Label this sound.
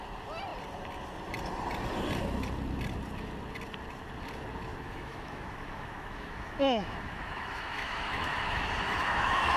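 wind noise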